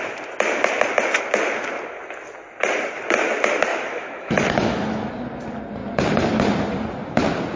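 Aerial fireworks bursting overhead: repeated sharp bangs, sometimes several in quick succession, with crackling between them.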